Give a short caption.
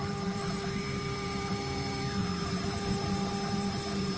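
CNC router spindle running with a steady whine as its bit cuts into a turning wooden blank on the rotary axis.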